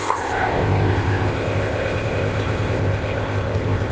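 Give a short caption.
Wood-Mizer hydraulic portable sawmill's engine running with its hydraulics worked from the controls.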